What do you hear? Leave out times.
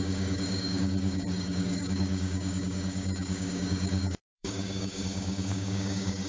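Ultrasonic tank with water circulating through it, running steadily.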